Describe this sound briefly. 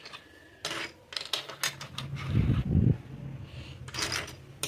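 Small plastic toy kitchen pieces clicking and clattering as they are handled and set down on a tabletop.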